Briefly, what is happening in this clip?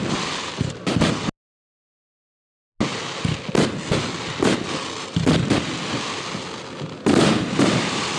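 Aerial fireworks bursting overhead.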